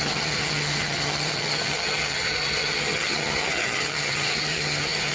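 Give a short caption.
Syma X5C quadcopter's small brushed motors and propellers whining loudly, picked up by its onboard camera microphone, with the pitch wavering up and down as the throttle changes.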